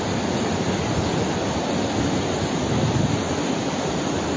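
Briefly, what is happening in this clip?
Tall waterfall and its rocky stream rushing, a loud steady even roar of falling water.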